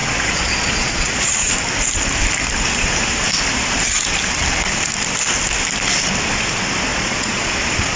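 Shallow forest stream running over rocks, a steady rush of water, with a few brief rustles in the first half.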